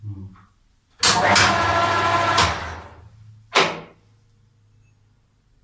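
Small metal lathe switched on briefly: its motor and headstock gearing run with a steady pitch for about a second and a half, then wind down. A second, shorter burst of the motor comes about a second later and dies away quickly.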